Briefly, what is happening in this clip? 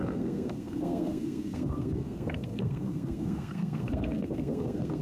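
A growling, gurgling stomach: a continuous low rumble with irregular gurgles and squeaks over it, the sound of a hungry belly.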